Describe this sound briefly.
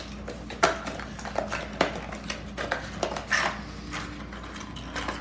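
A small cardboard box and its plastic insert being handled and opened by hand: scattered clicks, taps and rustles in several short clusters, over a steady low hum.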